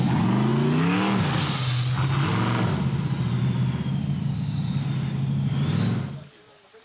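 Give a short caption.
Off-road rock buggy engine revving hard at full throttle in repeated surges, its pitch climbing and dropping again and again.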